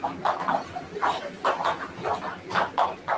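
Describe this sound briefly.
Several jump ropes skipping on foam mats.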